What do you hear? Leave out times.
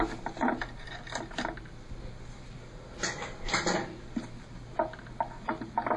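Light, irregular clicks and clatter of a screwdriver and hard plastic parts as the actuator is taken off the top of a Sloan Flushmate pressure-assist cartridge.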